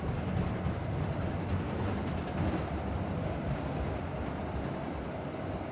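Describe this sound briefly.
Interior of a Mercedes-Benz O500U city bus with a Marcopolo Torino body underway: a steady diesel engine drone under road noise and cabin rattles.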